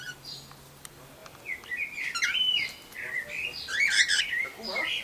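Cockatiels chirping and warbling: a run of quick rising and falling whistled notes that starts about one and a half seconds in and continues, louder in places, to the end.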